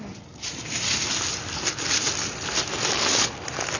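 Rustling, crinkling handling noise of a phone being moved about, with scattered small crackles and a sharp tap near the end.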